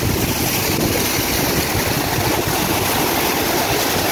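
Wind buffeting the microphone over the steady wash of rough surf breaking on the shore.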